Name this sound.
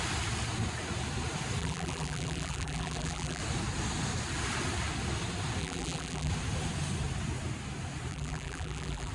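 ocean waves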